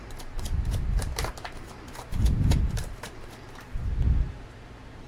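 A deck of tarot cards being shuffled by hand: a quick run of card clicks and snaps, broken by three dull thumps, then it quietens over the last second or so.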